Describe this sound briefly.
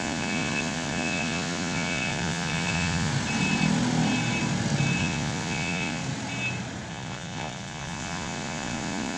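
JCB backhoe loader's diesel engine running under work, its pitch rising and falling.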